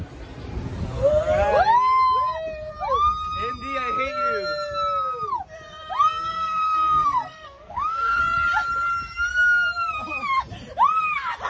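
Several people screaming on a swinging amusement ride: a run of long, high, held screams one after another, with laughter between them.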